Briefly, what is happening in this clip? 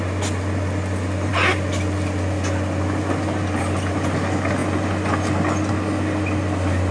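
Komatsu PC200 hydraulic excavator's diesel engine running steadily with a low, even drone and no revving.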